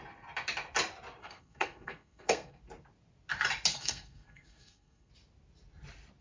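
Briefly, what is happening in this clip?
Hard plastic Playmobil toy-train parts clicking and rattling as they are handled and fitted onto the train.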